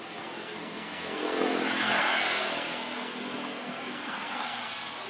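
A motor vehicle passing by: its engine and road noise swell to a peak about one and a half seconds in, then fade away over the next few seconds.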